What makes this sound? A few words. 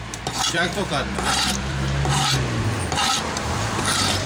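knife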